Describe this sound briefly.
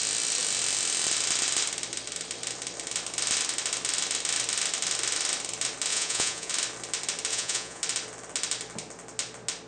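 Sparks jumping the narrow gap between a Wimshurst machine's discharge balls.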